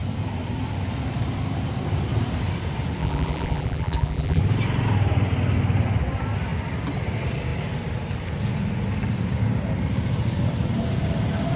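Steady low engine rumble of a motor vehicle running, with general street noise and a few faint clicks.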